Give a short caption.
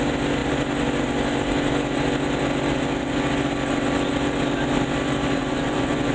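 A boat's engine running steadily at cruising speed, a loud even hum.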